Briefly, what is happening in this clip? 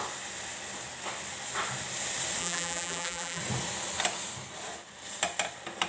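Chai (tea with milk) coming to the boil in a stainless steel pan over a gas burner: a steady hiss with a few faint ticks and pops as the froth rises.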